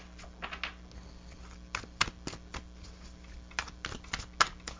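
A deck of tarot cards being shuffled by hand: a run of irregular soft clicks and snaps as the cards slide and strike together, the sharpest one coming a little after halfway.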